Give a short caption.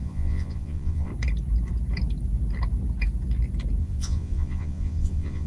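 A man chewing a mouthful of thin-crust pizza, with faint small clicks and crunches scattered through it over a steady low hum.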